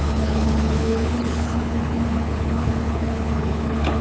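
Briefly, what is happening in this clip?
Komatsu PC200LC-8 excavator's 6.7 L six-cylinder turbo diesel running steadily, with a higher whine that comes and goes. Several short clanking or hissing bursts cut in.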